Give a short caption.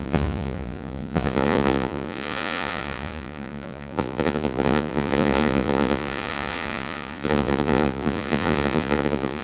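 Fireworks display: a continuous barrage of sharp bangs and crackle in quick succession, with brief lulls between volleys.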